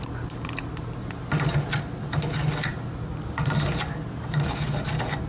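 African grey parrot rubbing and scraping its beak along a wooden perch, in about four short scratchy bouts.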